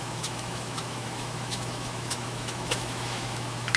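Light, scattered ticks of a brush-tip marker working on paper over a steady low hum, with a quick cluster of clicks near the end as the marker is set down.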